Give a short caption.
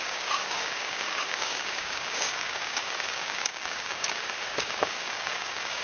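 Beef and onions sizzling in a frying pan over a charcoal shichirin: a steady crackling hiss with scattered sharp pops.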